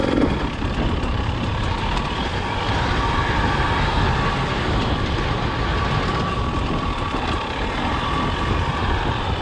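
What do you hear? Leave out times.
KTM enduro dirt bike's engine running under way at speed, steady throughout, with a few short pitch sweeps as the throttle is worked along the way.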